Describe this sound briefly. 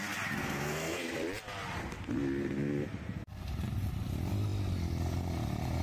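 Trail motorcycle engines revving hard and repeatedly, pitch climbing and dropping as the bikes labour up a steep slope.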